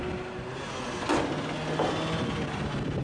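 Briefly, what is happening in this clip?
Front-loader garbage truck running, its engine and hydraulics working steadily as the front arms lift a dumpster overhead.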